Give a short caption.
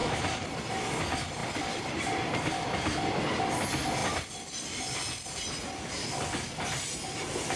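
Loaded container wagons of a freight train rolling past, wheels clattering over the rail joints.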